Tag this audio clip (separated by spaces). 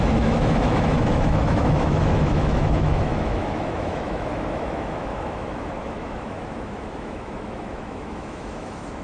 Berlin bridge rail rail-road rail-way railway rumble rumbling S-Bahn train trains vibrations